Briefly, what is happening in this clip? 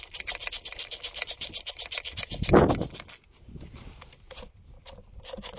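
Socket ratchet clicking in quick, even runs with short pauses as bolts are worked on an outboard engine's lower leg to reach the water-pump impeller.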